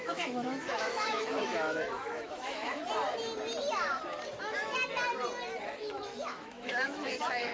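A group of young children chattering at once, many overlapping voices with no pause.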